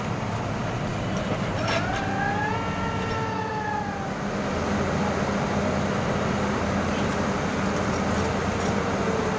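Diesel engine of a rotary bored-pile drilling rig running steadily. About a second in, a pitched whine rises and then falls over roughly two seconds.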